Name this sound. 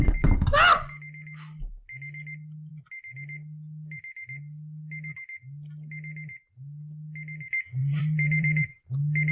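timer alarm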